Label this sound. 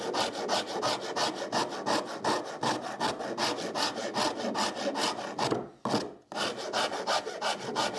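rasp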